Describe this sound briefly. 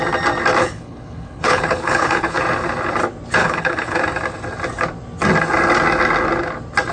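Wooden rings and discs knocked and set down on a plywood glue-up jig.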